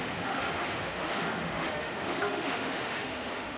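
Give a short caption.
Long-reach hydraulic excavators running while brick walls and rubble are broken down, with continual clattering and crumbling of falling masonry over the steady engine noise. Voices can be heard in the background.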